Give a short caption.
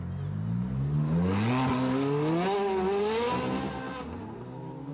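Several performance cars accelerating hard one after another, each engine climbing steeply in pitch and dropping back at every upshift as it pulls away through the gears.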